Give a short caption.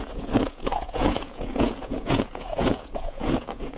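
Close-miked biting and chewing of fluffy freezer-frost chunks: a continuous run of crisp, irregular crunches.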